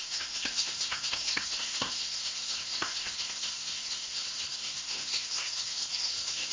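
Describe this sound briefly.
Soft, irregular pats of a rolled chapati being slapped and turned between the hands, over a steady hiss.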